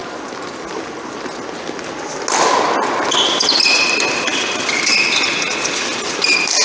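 Sneakers squeaking on the indoor court surface as players shuffle and change direction, in short high squeaks. Two loud sharp smacks cut through, about two and a half seconds in and again near the end.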